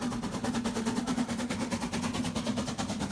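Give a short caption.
Narrow-gauge steam locomotive working hard uphill, its exhaust beats coming in a rapid, even rhythm.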